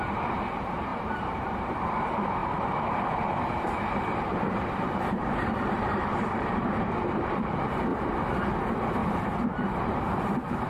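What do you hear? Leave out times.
JR East E233-0 series electric train running at steady speed, heard from inside the passenger car: a steady running noise of wheels and running gear, with a few sharp clicks as the wheels pass rail joints.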